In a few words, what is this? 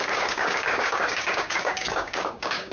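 applause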